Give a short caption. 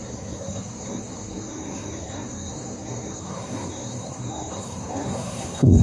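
Steady, high-pitched chirring of insects.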